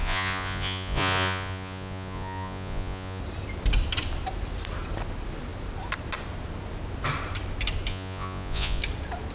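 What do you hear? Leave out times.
Small dog scratching and pawing at a glass door: its claws scrape and tap on the glass in quick clusters, with a few short whines.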